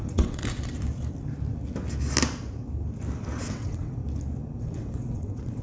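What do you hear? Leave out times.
Tabletop handling noise: a few brief crinkles and clicks.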